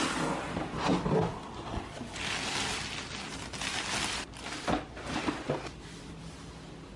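Unpacking a bed table: the cardboard box is handled and its plastic wrapping rustles as it is pulled off, with a few sharp knocks as the box and table are moved.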